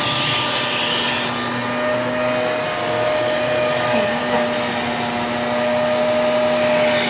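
Small handheld vacuum cleaner running steadily: a rush of air with a constant motor whine, its nozzle held against a carpeted cat-tree perch.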